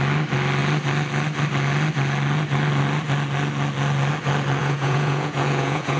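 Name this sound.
tractor engine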